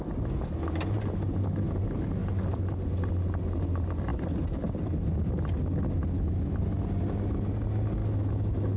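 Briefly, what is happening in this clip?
Nissan DR30 Skyline RS Turbo's FJ20ET turbocharged four-cylinder engine running under way at a fairly steady speed.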